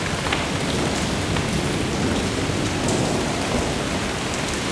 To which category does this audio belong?
Sound effects > Natural elements and explosions